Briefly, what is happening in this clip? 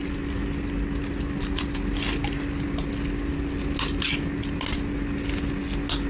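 Utility-knife blade cutting into dry bars of soap, shaving off small cubes and flakes with irregular crisp crunches and crackles. A steady low hum runs underneath.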